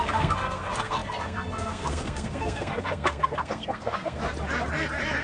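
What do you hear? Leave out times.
A flock of chickens clucking, with many short overlapping calls, as the birds come out of their coop.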